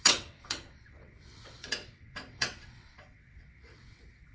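Craftsman ratchet with a 12-point socket working a transmission bolt: a handful of sharp metallic clicks and knocks at uneven intervals, the loudest about a quarter second in.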